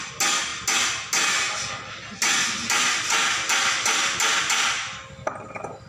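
Hand hammer striking steel bars, about ten sharp blows at roughly two a second, each ringing briefly, with a short pause about one and a half seconds in; the blows stop about four and a half seconds in.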